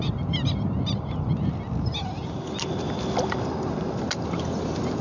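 Wild ducks calling: a quick run of short, high notes in the first two seconds. Two sharp clicks follow, the louder one about four seconds in.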